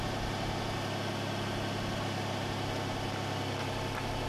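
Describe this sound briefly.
Car engine idling with a steady low hum, with a few faint clicks over it.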